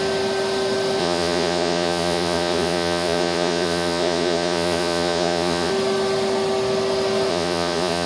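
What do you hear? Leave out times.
Shop vac running continuously, its hose sucking at the fabric of a long dress.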